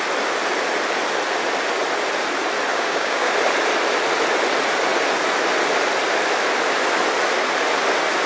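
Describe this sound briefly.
Shallow mountain river running over rocks: a steady, unbroken rush of water.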